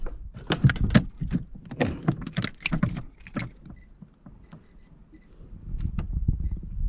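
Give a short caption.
A metal fish lip grip clicking and jangling as a small caught fish is handled and clamped on a boat deck.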